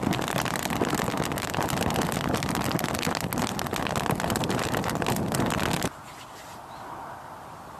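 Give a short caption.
Split-wood campfire crackling and popping with many sharp snaps.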